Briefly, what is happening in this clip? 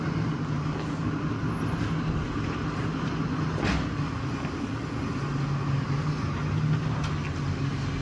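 Komatsu PC360LC hydraulic excavator's diesel engine running steadily, its note strengthening and easing as the load changes, with a few sharp knocks of demolition work.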